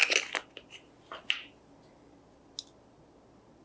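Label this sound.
kitchen handling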